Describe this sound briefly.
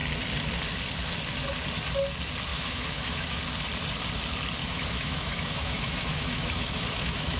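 Chicken wings sizzling steadily as they fry in oil in a stainless steel wok, with a few light knocks as the pieces are turned in the pan.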